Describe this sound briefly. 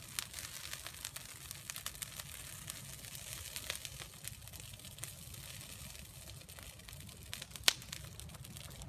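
Christmas tree burning in a metal barrel, crackling and popping steadily.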